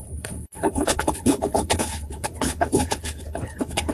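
Wooden spatula scraping and tossing fried rice in a frying pan: rapid, irregular scrapes and taps against the pan, starting about a second in.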